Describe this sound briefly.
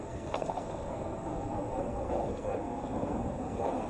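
Hooked common carp thrashing and splashing at the surface of a shallow creek, with a few sharp slaps.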